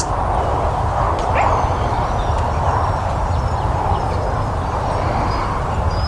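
Dogs moving about, sniffing and scrabbling around a tractor's wheels, with short high chirps and a low rumble in the background.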